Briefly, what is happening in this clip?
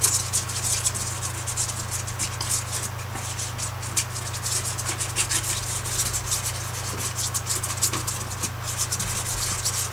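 Paintbrush scratching and scrubbing against a canvas in quick, continuous strokes, over a steady low hum.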